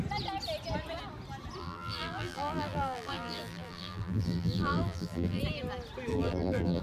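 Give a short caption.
A group of people talking over one another and calling out guesses.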